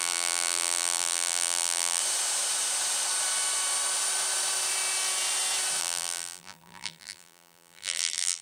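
Handheld wood router running at speed and cutting a P90 pickup cavity through a template into a wooden guitar body, a steady high whine with cutting noise. It is switched off about six and a half seconds in and winds down quickly, followed by a short scrape and a sharp knock.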